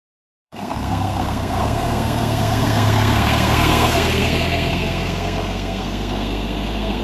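A heavy engine running with a deep steady hum under a broad rushing noise, starting abruptly just under half a second in, loudest around two and a half to three and a half seconds in, then easing a little.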